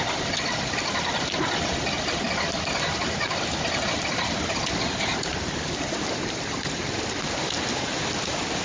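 Flash-flood water rushing across a wadi bed, a steady hiss with scattered sharp ticks. It cuts to silence about a second before the end.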